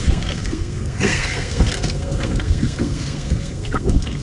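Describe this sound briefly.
Wind buffeting the microphone and small waves lapping against a bass boat's hull.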